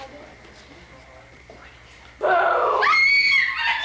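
A girl's sudden loud, high-pitched scream about two and a half seconds in, jumping higher in pitch about half a second later and held to the end.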